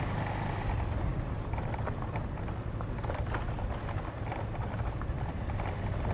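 Bajaj Avenger Street 150 motorcycle engine running steadily under way, with road noise and a few light clicks in the middle.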